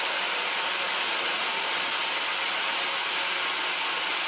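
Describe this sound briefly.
A steady, even hiss of background noise.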